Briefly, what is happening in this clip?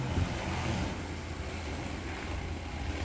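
Chevrolet Blazer RS engine idling with a steady low hum as the SUV creeps slowly back and forth, with a few brief louder bursts of sound.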